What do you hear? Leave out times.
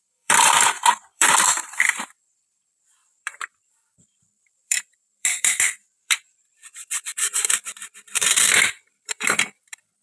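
Toy plastic fruits and vegetables being cut apart with a wooden toy knife on a wooden board: irregular clicks, taps and knocks of plastic and wood, with short rasping rips as the hook-and-loop fastened halves pull apart, and brief silent gaps between.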